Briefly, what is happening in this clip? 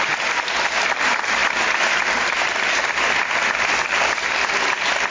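Audience applauding, many hands clapping at once. The applause breaks out all together and holds steady.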